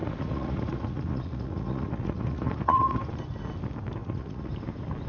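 Wood fire crackling with small pops, and about halfway through a cast iron skillet set down on the iron pot stand with a single metallic clank and a brief ringing tone.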